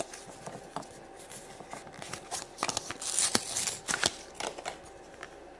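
Plastic packaging crinkling and tearing, with small plastic clicks, as a toy blind jar is opened by hand. The handling is loudest about three and a half seconds in.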